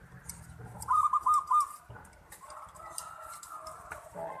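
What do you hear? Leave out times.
Zebra dove (perkutut) cooing.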